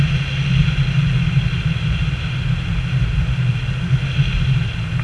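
Wind rushing over an action camera's microphone in paraglider flight: a steady low rumble with a hiss above it.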